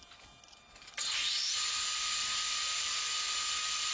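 Metal-turning lathe switched on about a second in: the spindle and large three-jaw chuck spin up with a rising whine, then run steadily with an even, high whine over a loud mechanical hiss.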